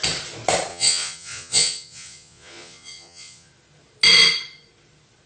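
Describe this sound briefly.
Metal spoon clinking and scraping against a glass mixing bowl while stirring lumpia filling.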